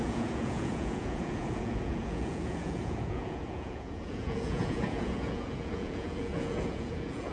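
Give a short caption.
Red Meitetsu electric train pulling out of the platform.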